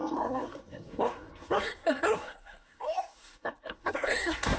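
A dog barking in short, separate bursts, mixed with a person laughing.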